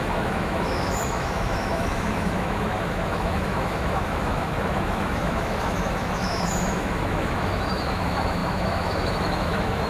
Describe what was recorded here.
Voices, water, a sneeze, a bell - the inner city of Aarau